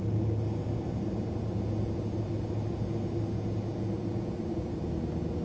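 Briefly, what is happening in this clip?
Steady low rumble with a constant hum, the drone of city and building machinery, with no bird calls.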